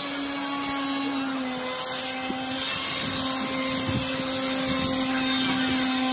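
RC model fighter jet's motor whining steadily in flight, its pitch stepping down slightly about one and a half seconds in and growing louder toward the end as the plane comes closer.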